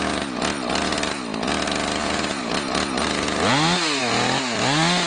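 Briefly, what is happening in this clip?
Husqvarna two-stroke chainsaw idling.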